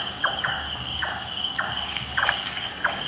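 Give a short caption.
Night chorus of crickets and other insects: a steady shrill trill at two pitches.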